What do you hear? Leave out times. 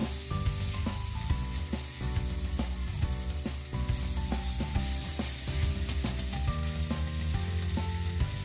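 Cubed chicken and chopped onion sizzling in oil in a frying pan, a steady hiss throughout.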